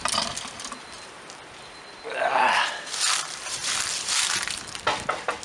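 A metal lid lifter hooking the handle of a cast-iron Dutch oven lid and lifting the lid off, with scattered clinks and scrapes of metal on cast iron.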